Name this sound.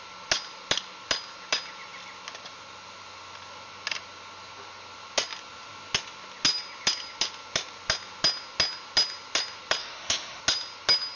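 hammer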